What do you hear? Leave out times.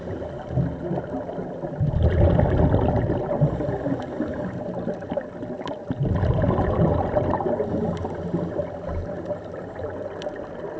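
Scuba divers' regulator exhalations heard underwater.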